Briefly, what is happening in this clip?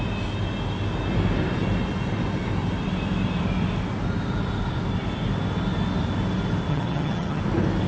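Steady low background rumble, with faint wavering high tones drifting in and out above it.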